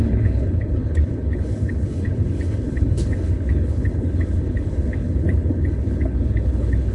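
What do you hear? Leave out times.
Steady low rumble of a car driving slowly, heard from inside the cabin.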